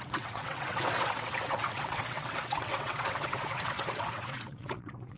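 Muddy water splashing and sloshing as a hand swishes a plastic toy mask through it to wash off the mud. The splashing stops just before four and a half seconds in, leaving a few small drips and splashes.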